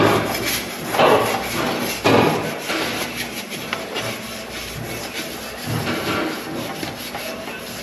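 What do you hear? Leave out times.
Hand polishing of a 1964 Chevelle grille.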